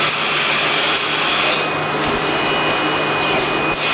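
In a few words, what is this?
screen printing machine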